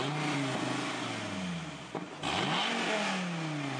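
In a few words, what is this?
car engine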